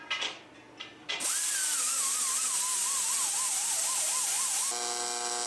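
An aluminum tube is set down on a steel table with a few knocks. About one and a half seconds in, a die grinder with a small abrasive disc starts on the tube's surface, giving a loud hiss with a wavering whine that slowly sinks in pitch as it bears on the metal. Near the end it gives way to a steady sound of many fixed tones.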